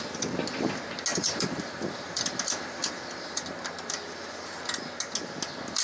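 Metal clicks and scraping as a hand tool works a latch on the metal access panel of a ground air-conditioning unit, with one sharp click, the loudest, about five and a half seconds in.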